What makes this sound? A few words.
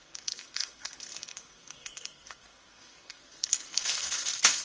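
plastic bag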